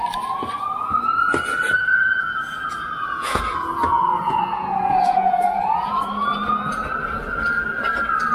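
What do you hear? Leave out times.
Emergency vehicle sirens wailing.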